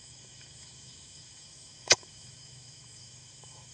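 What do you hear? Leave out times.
Steady high-pitched chorus of night insects chirping.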